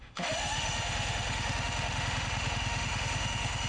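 Nissan 18 hp two-stroke outboard engine being turned over steadily for a compression test on its bottom cylinder, with a fast, even pulsing. It starts about a third of a second in and stops just before the end. The gauge shows about 125, the same as the top cylinder.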